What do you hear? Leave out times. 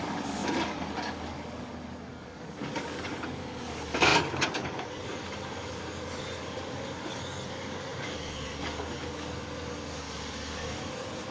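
Hyundai 450LC crawler excavator working: its diesel engine and hydraulics run with a steady hum and whine.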